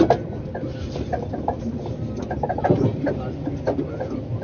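Inside a moving RER commuter train: a steady low rumble with irregular rattles and knocks from the wheels on the rails and the carriage.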